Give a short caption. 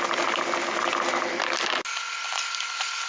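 Plastic bag of powdered sugar crinkling and rustling as the sugar is shaken into a metal mixing bowl.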